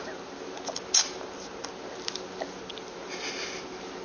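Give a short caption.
Baby mouthing and sucking on a mesh feeder holding banana: scattered small wet clicks and smacks.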